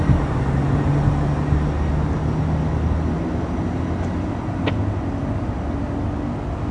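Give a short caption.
A motor vehicle's engine passing by.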